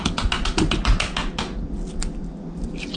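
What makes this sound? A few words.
spoon scraping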